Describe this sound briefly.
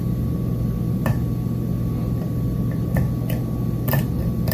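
Sparse, irregular small metallic clicks of a dimple pick working the pins of a Mul-T-Lock Interactive+ pin-in-pin dimple lock with serrated drivers, under tension from a tension wrench.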